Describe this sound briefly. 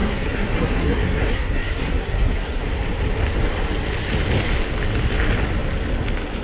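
Wind blowing across the camera microphone, mixed with mountain bike tyre rumble on a dirt road.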